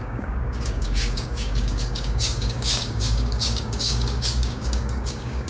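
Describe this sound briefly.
West Highland white terrier sniffing close to the microphone.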